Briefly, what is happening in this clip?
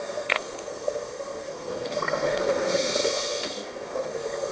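Scuba diver breathing through a regulator, heard underwater through the camera housing.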